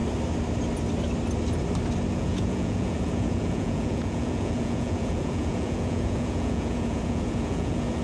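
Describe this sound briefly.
Car cabin noise while driving on a snow-covered road: a steady low rumble of tyres and engine, with a constant low hum running underneath.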